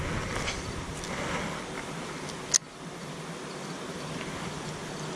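Casting and reeling a baitcasting rod and reel against a steady rumbling background noise, with one sharp click about three seconds in.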